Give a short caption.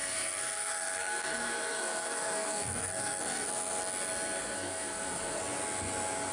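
Electric pet grooming clipper running with a steady buzz as it clips a schnauzer puppy's coat.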